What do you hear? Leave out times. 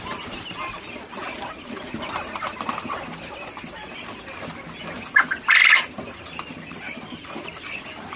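Coturnix quail calling from their cages: six loud, short calls spread through, one of them longer and lower, over a steady background of quieter chirping and rustling from the flock.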